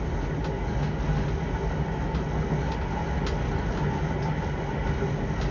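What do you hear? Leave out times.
Running noise of VIA Rail's Canadian heard from inside a passenger car: a steady low rumble with scattered light clicks.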